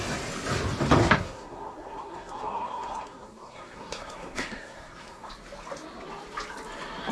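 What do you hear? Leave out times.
Water from a hose rushing and splashing into a metal stock-water tub.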